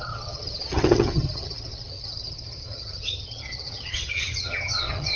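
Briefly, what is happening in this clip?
Birds calling.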